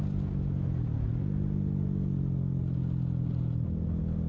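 A 125cc cafe racer motorcycle's engine running as the bike is ridden along at a steady speed, its note shifting in pitch a couple of times.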